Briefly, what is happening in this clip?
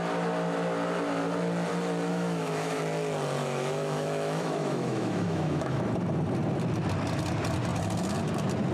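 Pro stock mini pulling truck's engine running hard under load as it drags the sled.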